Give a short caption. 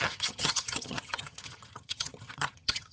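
Close-miked biting and chewing of spicy marinated raw crab (yangnyeom gejang), the shell crunching and cracking in dense, quick crackles.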